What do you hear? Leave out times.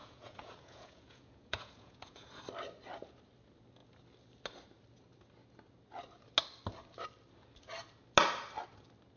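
Cooked ground turkey being scraped and knocked out of a copper-coloured nonstick pan into a plastic tub of dog food: scattered scrapes, knocks and clatters of the utensil against the pan.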